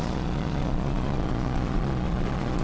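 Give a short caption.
Small Honda 2000 portable generator running with a steady, even hum.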